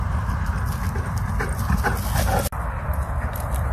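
A mastiff galloping through grass toward the microphone, its paws thudding in quick strokes, over a steady low rumble of wind on the microphone. The sound drops out for an instant about two-thirds of the way through.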